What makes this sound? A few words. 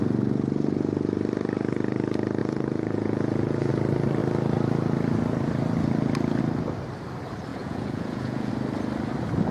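engine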